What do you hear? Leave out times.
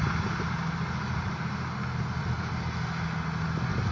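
Valtra T174's 7.4-litre six-cylinder diesel engine running steadily under load while pulling a five-furrow reversible plough, growing gradually fainter.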